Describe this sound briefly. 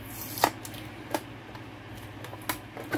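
Small motorized display turntable running with a low steady hum, under scattered light clicks and ticks.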